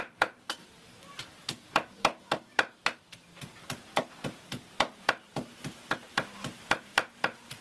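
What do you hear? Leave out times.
Cleaver chopping raw pork on a thick wooden chopping block, mincing it.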